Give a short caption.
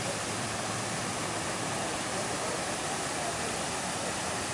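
Large ornamental fountain's jets splashing down into its basin: a steady, even rush of falling water.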